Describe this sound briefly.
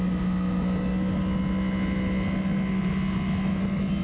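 Yamaha sport bike engine running hard, heard from a camera mounted on the bike with wind on the microphone. The engine note holds fairly steady, with its revs rising and dropping a few times as the rider works the throttle and gears through the corners.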